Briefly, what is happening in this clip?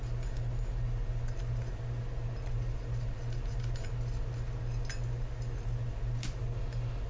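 Metal spinning-reel parts being handled as the spool of a Penn Spinfisher 6500SS is fitted back onto its shaft.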